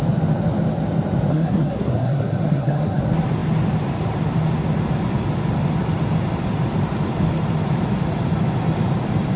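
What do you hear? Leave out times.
Steady cabin noise of a Boeing 767-400ER airliner in flight, heard from a window seat beside the wing: a low rumble with airflow hiss.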